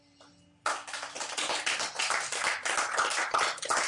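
A small audience applauding, breaking out suddenly about a second in as a dense run of individual hand claps.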